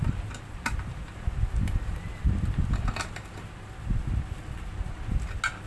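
Hand assembly on a Stihl 070 chainsaw crankcase: uneven low knocks and handling noise as a screwdriver works a bolt and mounting parts, with a handful of sharp metallic clicks of the tool against the casing.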